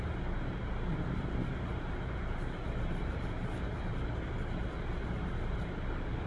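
Steady low rumble of background noise, with one soft low thump just after the start.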